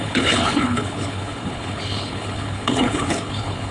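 A wire skimmer stirring and lifting beef meatballs out of a pot of simmering water, heard faintly, with a few light clicks and rustles about a third of a second in and again around three seconds in.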